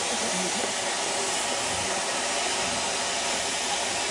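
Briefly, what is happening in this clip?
Steam locomotive blowing off steam.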